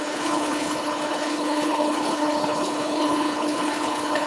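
Electric motor and hydraulic pump of a homemade hydraulic power pack running with a steady, even hum on its test run.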